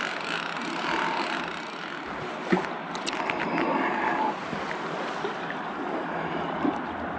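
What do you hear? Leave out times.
Steady wash of flowing river water.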